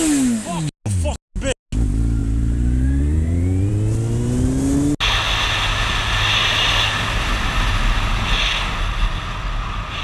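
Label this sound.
motorcycle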